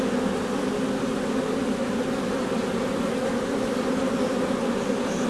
퇴골계곡 꿀벌집 속에 4월18일 into the beehive
...the bees become somewhat disturbed and defensive as the apiarist opens up the hive and removes the combs for inspection...